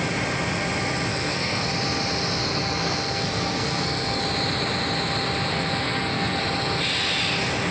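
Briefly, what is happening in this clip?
Union Pacific diesel freight locomotives running under power as they move past close by, a loud, steady engine drone.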